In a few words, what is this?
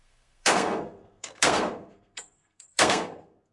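pistol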